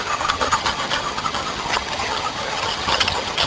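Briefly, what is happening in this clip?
Footsteps and hooves rustling and crackling irregularly through dry leaf litter and twigs on a woodland path.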